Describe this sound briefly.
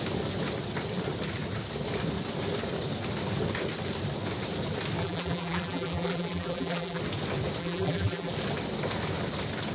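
Poultry plucker running: chickens tumbling and slapping against the rubber fingers of the spinning stainless-steel drum while a hose sprays water in, a dense steady patter of slaps and splashing.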